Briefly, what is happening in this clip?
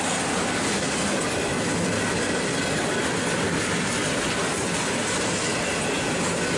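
Freight train of empty intermodal well cars rolling past close by: a steady rumble and clatter of steel wheels on the rails.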